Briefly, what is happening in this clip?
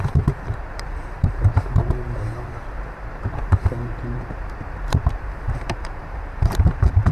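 Computer keyboard being typed on in short bursts of quick key clicks.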